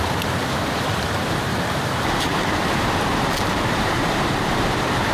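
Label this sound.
ambience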